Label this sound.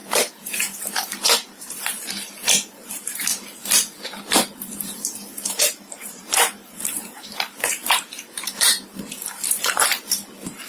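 slime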